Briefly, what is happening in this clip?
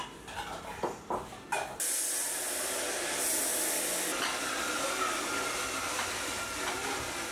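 Porcelain soup bowls clinking and knocking as they are set out and moved on a table, over a steady background rush.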